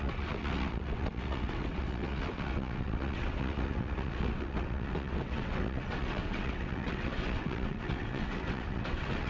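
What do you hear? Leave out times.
A Pakistan Railways shuttle train's passenger coach running along the track, heard from aboard. The wheels rumble steadily on the rails, with occasional clicks at irregular spacing as they cross rail joints.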